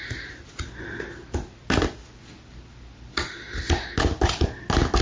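Thin, glossy tarot cards handled and flexed in the hands: a few isolated clicks, then from about halfway a quick run of sharp card clicks and snaps.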